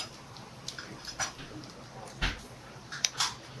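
Several scattered light clinks and knocks of dishes and utensils being set down and handled on a table, over a steady low room hum.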